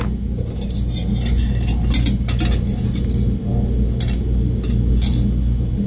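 Thin copper and stainless steel sheets handled and lifted, giving a few faint, light metallic clinks and rattles, over a steady low hum.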